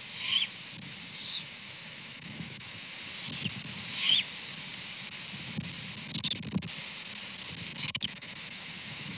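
About six short, high screeches from juvenile great horned owls, spaced a second or more apart. Behind them are a steady hiss and gusts of wind rumbling on the microphone.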